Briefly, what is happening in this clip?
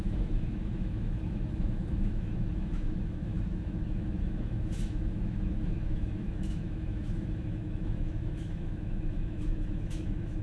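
Kiha 40-series diesel railcar running, heard from inside its passenger cabin: the steady rumble of its original, non-direct-injection DMF15HSA diesel engine driving through the torque converter, with the rolling noise of the train on the track.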